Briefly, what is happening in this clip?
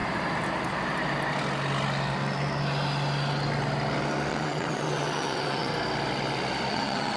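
Steady truck engine sound running on throughout.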